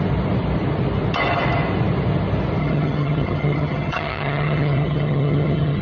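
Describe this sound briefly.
Hard items knocked down on a counter.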